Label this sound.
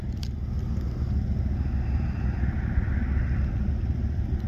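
generator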